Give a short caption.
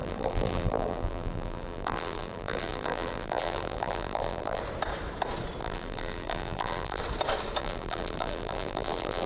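Crushed stone aggregate being knocked and scraped out of a steel cylinder into a metal sieve: many sharp clinks and knocks of stone and rod on steel.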